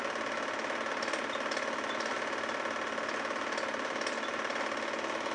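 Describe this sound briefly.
Film projector running during the transfer of a silent home movie: a steady mechanical whir with faint scattered clicks.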